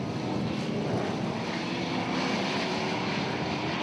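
A pack of V8 muscle race cars running hard together through a corner: several loud, overlapping engines at high revs.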